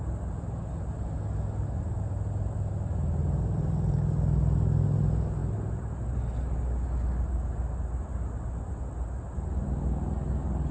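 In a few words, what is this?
vehicle engine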